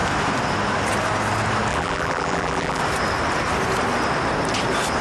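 Steady outdoor ambience of distant road traffic, an even rushing hum, with a short scratchy sound about four and a half seconds in.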